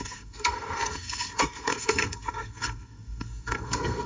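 Handling noise as 4x6 thermal label stock is loaded into a Bixolon desktop thermal label printer: faint paper rustling and a few sharp light clicks from the printer's plastic parts.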